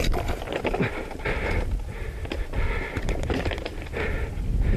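Mountain bike rolling down a dirt forest trail: tyre noise on the soil, with a few sharp knocks and rattles from the bike as it goes over roots and bumps, over a low wind rumble on the microphone.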